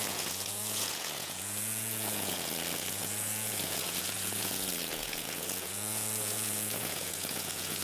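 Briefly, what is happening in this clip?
Wild Badger 20-volt brushless cordless string trimmer running while cutting taller weeds.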